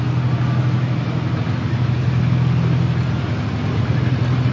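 Boat engine running steadily, a continuous low hum.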